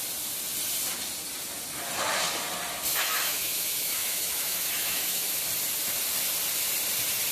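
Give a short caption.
Machinery of an elevator guide rail planing line running, a steady noisy hiss.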